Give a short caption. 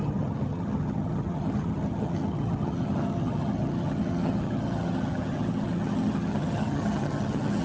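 A boat's engine running with a steady low drone, with the rush of water along the hull and wake above it.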